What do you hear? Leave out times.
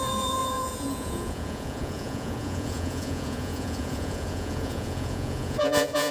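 Bus engine and road noise heard from inside the driver's cabin.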